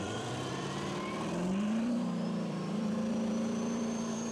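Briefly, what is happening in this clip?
Duramax 6.6 L turbo-diesel V8 in a lifted mud truck revved several times in a row, with a high turbo whistle rising and falling along with the engine.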